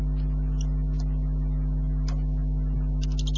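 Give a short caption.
Steady electrical mains hum at about 50 Hz with its overtones.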